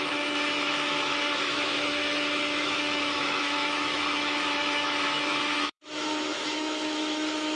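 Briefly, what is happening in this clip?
Bajaj electric mixer grinder running at full speed, grinding ginger, garlic and green chillies into a wet masala paste: a loud, steady motor whine.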